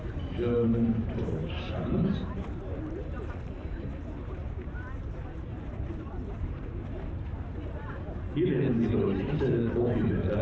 dahlwitz-hoppegarten: galopprennbahn - the city, the country & me: racecourse, courtyard
award ceremony for the forth race ("preis von abu dhabi")
the city, the country & me: may 5, 2013